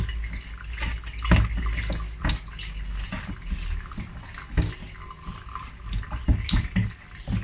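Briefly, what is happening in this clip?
Irregular soft, wet taps and knocks of pieces of seasoned mackerel being set down and shifted on a metal baking tray by gloved hands, over a low steady hum.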